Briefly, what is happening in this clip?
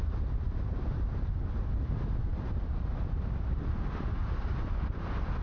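Steady road noise of a car driving at speed on a highway: tyre and wind noise, heavy in the low end.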